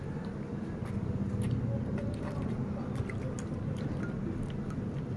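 Piglet sucking milk from a baby bottle and smacking its mouth: quick wet clicks and slurps, scattered irregularly over a steady low hum.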